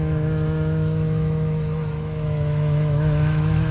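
Off-road race vehicle engine running on the course with a steady, held note. It dips slightly about two seconds in, then grows louder.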